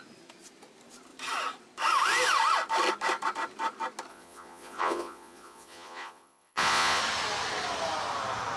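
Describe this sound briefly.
Cordless drill driving screws into a wooden table frame in several short bursts, the motor's pitch rising and falling with the trigger.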